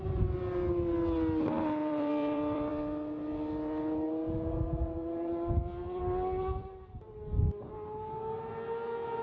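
2008 Yamaha R6 inline-four on a Leo Vince full exhaust (stainless steel headers, titanium slip-on), running at high revs through a corner. The engine note drops in pitch about one and a half seconds in and then climbs slowly. Near the end it breaks off briefly with a thump and comes back at a higher pitch.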